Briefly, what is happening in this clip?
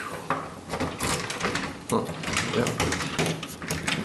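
Indistinct voices with a run of sharp clicks and knocks throughout.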